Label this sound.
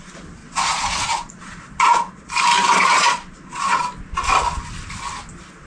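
scraping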